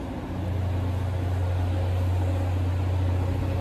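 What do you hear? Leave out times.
A city bus's engine pulling away on a snowy road.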